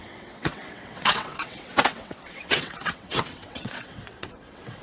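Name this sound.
footsteps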